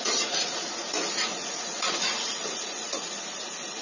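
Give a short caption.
Cabbage pakoras sizzling as they deep-fry in hot oil in a wok, with a steady hiss.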